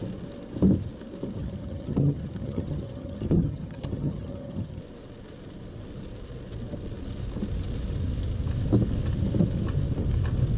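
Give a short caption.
Inside a car in heavy rain.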